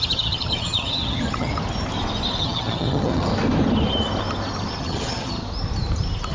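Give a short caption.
Small songbirds chirping and trilling throughout over a steady low hum.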